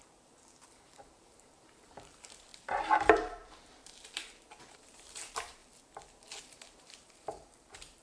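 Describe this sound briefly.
A boning knife working meat off a venison hind leg on a wooden board: soft scrapes, rustles and ticks of the blade and the handled meat.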